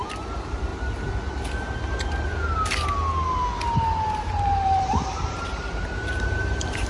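A siren wailing: one clear tone that jumps up, drifts slowly higher, sinks slowly for a few seconds, then jumps up again, over a low rumble. It cuts off abruptly just before the end.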